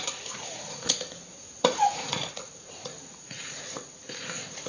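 Metal spoon clinking and scraping against a stainless steel pot as flour is tipped in from a plate and stirred into hot water. There are several sharp knocks; the loudest, a little under two seconds in, rings briefly.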